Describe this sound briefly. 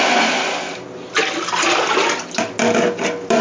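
Water poured from a clear container into a large metal stock pot, in two pours.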